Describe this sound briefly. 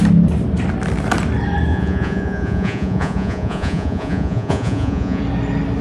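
Indoor handling sounds: a few light clicks and knocks, spaced irregularly, over a steady low hum.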